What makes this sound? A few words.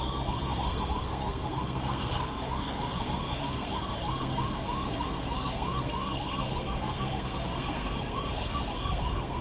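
siren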